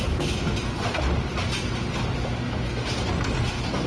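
Brunswick A-2 pinsetter machinery running quietly: a steady low hum with a few mechanical clicks and clunks.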